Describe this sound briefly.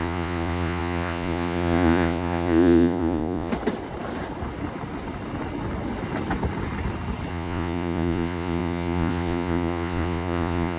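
Diesel-hauled passenger train running along the line: a steady rumble of the moving train.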